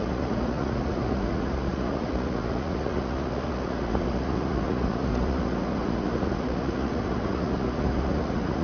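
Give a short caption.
Steady road and engine noise inside a car cruising at about 40 mph: an even rumble of tyres on tarmac.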